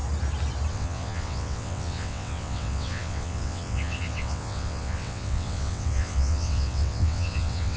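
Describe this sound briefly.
Outdoor ambience: a steady high insect drone with scattered short bird chirps and a run of short repeated calls early on, over a steady low rumble.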